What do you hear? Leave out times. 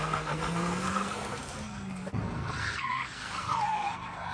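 Ford Focus's four-cylinder engine revving hard, its pitch rising and falling again and again as the car skids and spins its tyres with tyre squeal. The sound breaks off abruptly several times between takes.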